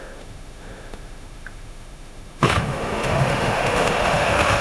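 Hornby OO gauge K1 model locomotive pulling away with its coaches: after a quiet start, its electric motor and wheels cut in suddenly about two and a half seconds in and run on steadily, whirring along the rails. The jump from standstill to running is abrupt, as this locomotive is said to behave, going from zero to full go with barely any power.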